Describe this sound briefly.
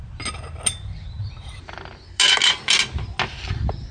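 Garden ambience of small birds chirping faintly over a steady low rumble. Sharp clicks and a louder run of clinks from the teapot and its forged steel lid being handled on the glass table.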